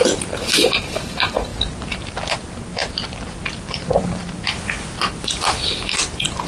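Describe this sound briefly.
Close-miked chewing and wet mouth smacks of a person eating a strawberry and fresh-cream dessert.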